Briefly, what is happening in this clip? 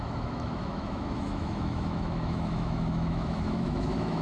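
Fire truck's diesel engine revving as it pulls out onto a wet road.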